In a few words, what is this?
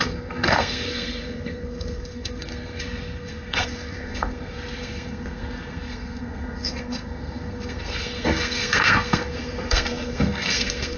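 kitchen utensils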